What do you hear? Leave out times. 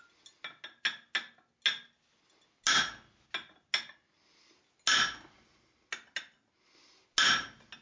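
Hand hammer striking a flatter held on a steel rivet head, with the work on the anvil.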